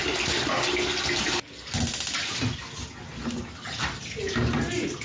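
Water running and splashing, as from a tap. It cuts off abruptly about one and a half seconds in, then goes on more faintly.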